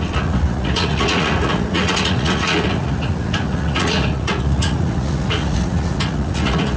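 Small metal clicks and scrapes from a bolt, nut and bracket being fitted by hand to a stainless steel grill ring, coming in a few short clusters over a steady low background noise.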